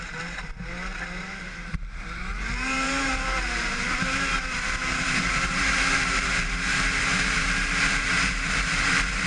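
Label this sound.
snowmobile engine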